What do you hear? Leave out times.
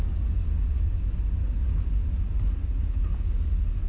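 Steady low rumble of cabin noise inside an Airbus A380-800 taxiing on the ground, with engines and airframe droning evenly and no change in pitch or level.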